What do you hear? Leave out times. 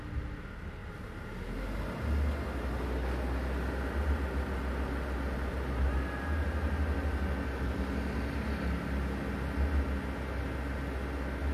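Crane truck's engine running steadily.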